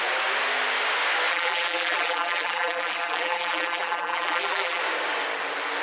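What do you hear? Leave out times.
Supercharged engine of a modified pulling pickup running at full throttle as it drags the weight sled down the track, its pitch wavering.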